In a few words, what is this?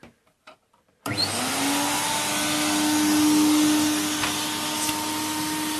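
vacuum cleaner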